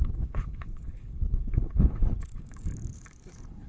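Wind rumbling and buffeting on the microphone of a paraglider-mounted camera as a tandem lands, with scattered knocks and rustles from the harness and lines.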